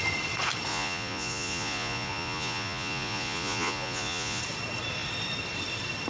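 Steady outdoor background with a constant high-pitched whine and a few faint rustles or steps.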